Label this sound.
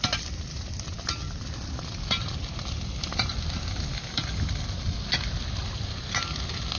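brush fire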